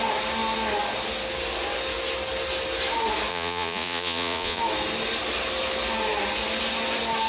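A steady machine hum with a few faint held tones, and a soft thump near the end.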